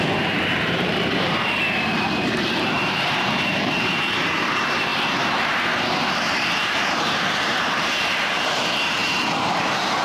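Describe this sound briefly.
AV-8B Harrier's Rolls-Royce Pegasus turbofan holding the jet in a low, slow hover: a loud, steady jet roar.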